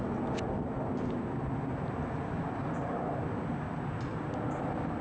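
Twin-engine jet airliner passing overhead: a steady rumble of jet engine noise.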